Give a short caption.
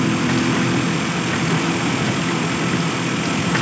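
Vehicle engine running steadily while driving, over continuous road and wind noise.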